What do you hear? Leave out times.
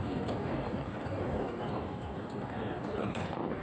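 Steady mechanical rumble of a moving escalator.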